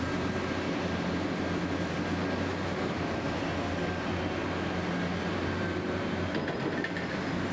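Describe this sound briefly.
Large tracked hydraulic excavators working at a dig, their diesel engines running under load with a steady low hum.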